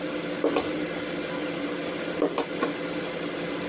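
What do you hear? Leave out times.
Smooth steel 3D-printer rods being handled and wiped with a paper towel.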